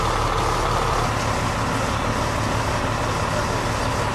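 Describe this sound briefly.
A large vehicle's engine idling steadily with a low hum.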